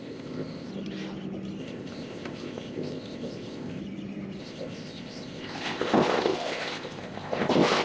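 A hooked bass splashing and thrashing at the surface beside a boat while being reeled in, in loud irregular bursts from about six seconds in. A steady low hum runs underneath.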